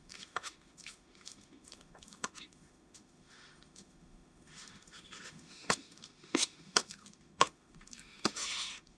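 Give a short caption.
Chewing and mouth sounds of someone eating a meal of rice, lentil soup and mustard greens: irregular short clicks and wet smacks with brief pauses.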